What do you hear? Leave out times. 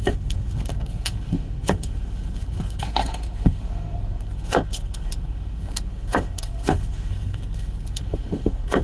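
Kitchen knife cutting potatoes on a wooden cutting board.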